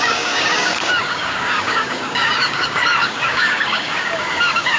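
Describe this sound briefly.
A large flock of geese calling in flight, many overlapping honking calls throughout.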